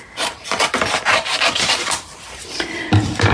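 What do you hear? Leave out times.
Hands handling metallic cardstock and picking cut paper pieces off a plastic die-cutting plate.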